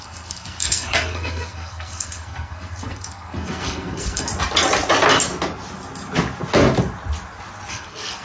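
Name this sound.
tea pouring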